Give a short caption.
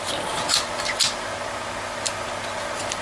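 A few sharp, separate clicks and taps from handling scissors and a lighter on a sewing table.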